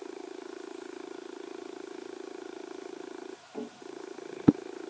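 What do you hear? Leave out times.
Light clicks and knocks of wooden joint pieces being handled and fitted together by hand.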